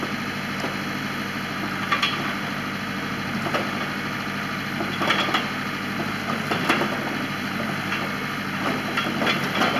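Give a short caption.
Backhoe engine running steadily, with irregular clanks and knocks as the digging arm and bucket are worked.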